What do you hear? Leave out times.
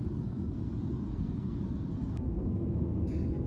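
Steady low cabin roar of a Boeing 737-800 with CFM56-7B turbofan engines in flight, heard from inside the cabin.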